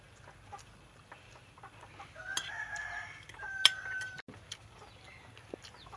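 A rooster crowing, starting about two and a half seconds in and lasting nearly two seconds, with a sharp click near its end and a few light clicks around it.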